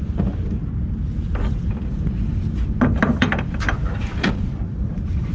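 A polyester lashing strap being threaded around a wooden cable drum on a trailer bed: scattered short scrapes and clinks of the strap, its metal hook and the wood, bunched about three seconds in. A steady low rumble runs underneath.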